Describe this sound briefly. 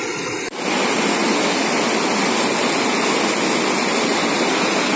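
Floodwater from an overflowing lake rushing over its concrete spillway weir.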